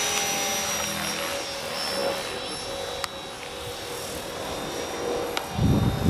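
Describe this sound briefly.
Radio-controlled model helicopter in flight.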